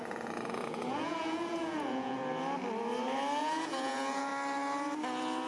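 A motorcycle engine revving: its pitch rises and falls once, then climbs as it accelerates, dropping back in steps at upshifts about four and five seconds in.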